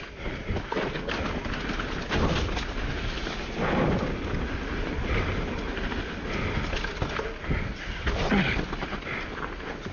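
Mountain bike running down a rough trail, heard from a rider-mounted camera: wind buffeting the microphone and repeated thuds and clatter as the bike hits roots and rocks.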